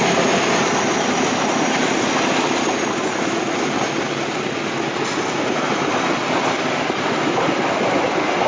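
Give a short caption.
Passenger-train coaches rolling past on curved track: the steady noise of steel wheels running on the rails.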